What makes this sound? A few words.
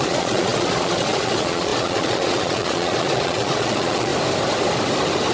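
floodwater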